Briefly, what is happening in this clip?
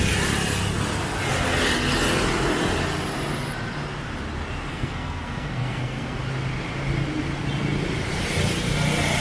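Street traffic.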